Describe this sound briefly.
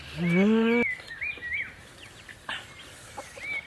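Birds calling.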